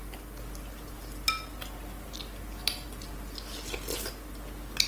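Metal spoons clinking against glass bowls of rice porridge: two short ringing clinks, at the start and about one and a half seconds in, with small clicks and soft chewing between.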